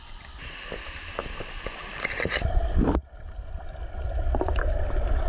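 Running water gurgling and splashing over a low rumble, with scattered clicks; the sound changes abruptly a few times.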